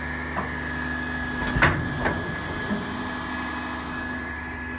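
Peterbilt 348 roll-off cable hoist truck's diesel engine running steadily, with a steady high whine over it. Two sharp clanks about two seconds in, the first the loudest.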